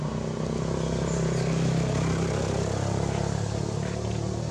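A motor vehicle's engine passing by: a steady hum that grows louder to a peak about one and a half to two and a half seconds in, then fades.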